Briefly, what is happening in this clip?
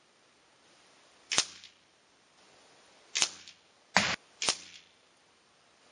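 Shots from a .25-caliber Benjamin Marauder PCP air rifle, heard from beside the target at 50 yards as pellets strike the paper and backstop.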